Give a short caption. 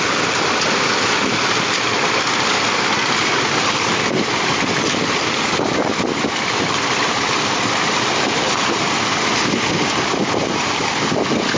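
Steady rush of water and sand slurry running down a tin-mining sluice box, over the running of an engine-driven water pump.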